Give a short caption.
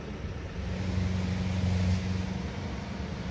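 A motor vehicle engine runs with a steady low hum amid street noise.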